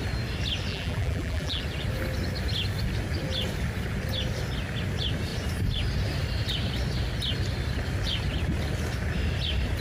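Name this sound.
bird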